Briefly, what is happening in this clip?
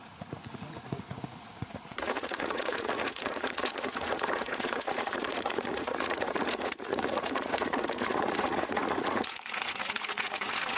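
Popcorn kernels popping in hot coconut oil in a wide metal pan: a dense, rapid run of sharp pops over a sizzle.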